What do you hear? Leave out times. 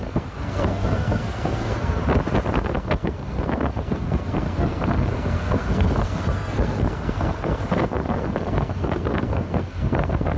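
Kawasaki Versys 1000's inline-four engine running at low speed.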